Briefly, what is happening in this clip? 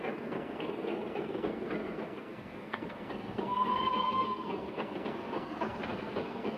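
Steam locomotive approaching under steam, its exhaust growing louder.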